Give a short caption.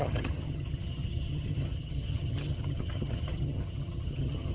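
Mountain bike ridden fast down a dirt forest singletrack.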